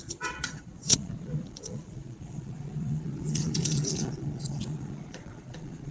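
Metal coins clinking together as they are handled by hand, in a short cluster about halfway through, after a few light clicks near the start. A low steady hum runs underneath.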